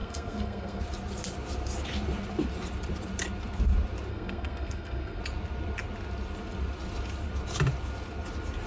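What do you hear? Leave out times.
Handling noise from a Samsung Galaxy Tab A tablet being worked on with gloved hands: scattered small clicks and scratches of plastic frame and flex cables, with a few louder knocks on the work surface, over a low steady hum.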